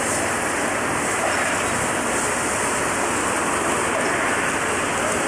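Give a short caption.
Steady hiss of steam from the standing steam locomotive 03 1010.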